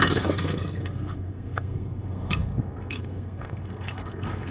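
Metal chain links and a steel weight distribution spring bar clinking as they are picked up, loudest right at the start, followed by a few scattered light clinks.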